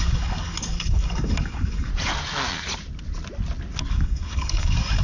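Wind rumbling on the microphone, with a few sharp clicks and knocks from a baitcasting reel and tackle being handled. The loudest click comes about four seconds in, and there is a short hiss about two seconds in.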